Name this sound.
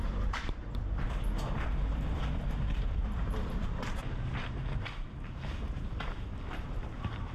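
street ambience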